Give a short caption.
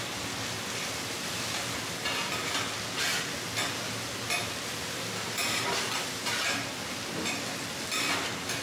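Scallops and vegetables sizzling steadily on a flat steel griddle, with irregular sharp scrapes and clanks of metal spatulas against the griddle as the food is turned.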